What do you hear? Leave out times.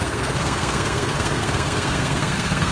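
Motor-driven sugarcane juice press running steadily as whole cane stalks are fed through its rollers, a constant low machine hum, with street traffic behind it.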